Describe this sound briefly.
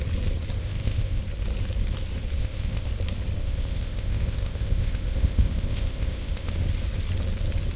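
Wood fire burning in a fireplace: a steady low rumble of flames with an even hiss and scattered small crackles and pops from the burning logs.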